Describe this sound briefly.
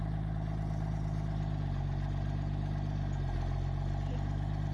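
1948 Bedford truck's six-cylinder engine running, its revs dipping and rising a few times. It is running rich, drinking a lot of fuel by the owner's account.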